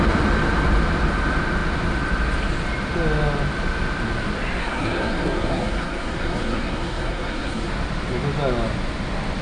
Taipei, Taiwan - In the train station platform
Taipei City, Taiwan